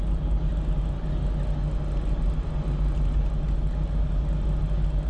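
A motor vehicle driving: a steady low engine and road rumble with a constant hum.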